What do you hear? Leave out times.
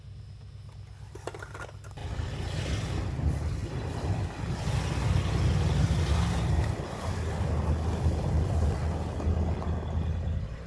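Clinks, rattles and knocks of a folding aluminium roll-top camp table being taken down, over a steady low hum.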